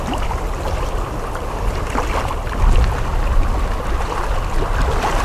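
Cold breeze buffeting the microphone, gusting louder about halfway through, with small waves lapping against a rocky lakeshore.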